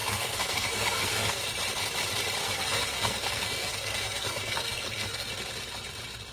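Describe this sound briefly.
Washing-machine motor driving a toy Miele washing machine's drum through rubber-band belts, with a steady electrical hum.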